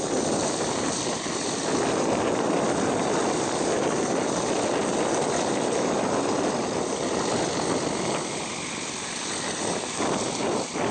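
Tractor engine running as it drives across the field spreading slurry fed by an umbilical hose through a rear splash plate, mixed with gusty wind noise on the microphone.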